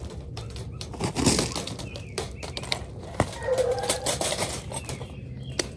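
Wire cage trap rattling and clinking as it is handled, with scattered sharp metal clicks and scrapes, and a short wavering low call about three and a half seconds in.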